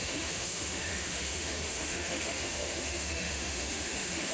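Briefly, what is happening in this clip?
Freight train of covered hopper cars rolling past at speed: a steady, loud rumble and clatter of steel wheels on the rail.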